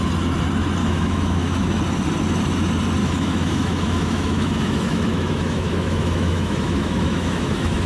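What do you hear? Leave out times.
Kubota DC-105X rice combine harvester running steadily under load, its diesel engine droning with a steady high whine from the working machinery.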